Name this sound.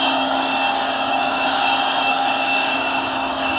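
motor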